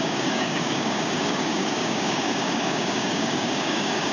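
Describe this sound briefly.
Steady rush of whitewater pouring over a small river waterfall and through the rapids below it.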